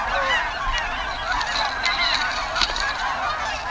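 A flock of Canada geese honking, a steady chorus of many overlapping calls.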